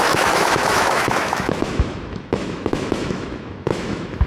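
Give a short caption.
Fireworks going off.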